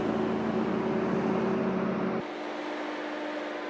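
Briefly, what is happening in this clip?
Railway rotary snowplow motor car running along the track, its engine hum and the rush of its snow blower growing louder as it comes close and passes.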